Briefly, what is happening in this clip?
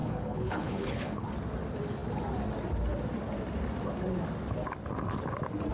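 Water poured from a steel vessel into a large aluminium pot of hot frying tomato-onion masala, the masala sizzling as steam rises, with voices in the background.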